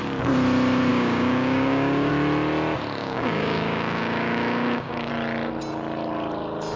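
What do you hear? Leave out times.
A car engine accelerating hard through the gears: its pitch climbs.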